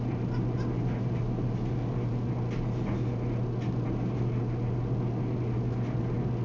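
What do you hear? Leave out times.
A steady, loud low hum like a running fan or motor, unchanged throughout, with a few faint clicks.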